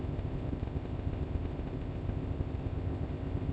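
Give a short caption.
Snowmobile engine idling steadily.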